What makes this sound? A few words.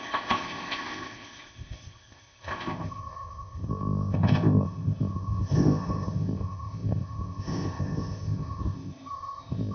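reversing alarm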